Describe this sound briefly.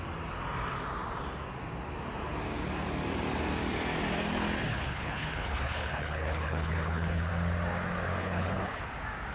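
Road traffic noise.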